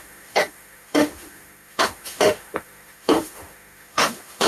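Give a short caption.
Hockey stick blade tapping a stickhandling ball and pucks.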